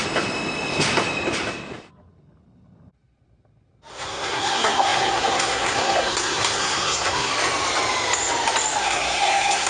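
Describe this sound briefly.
Recorded New York City subway train sounds.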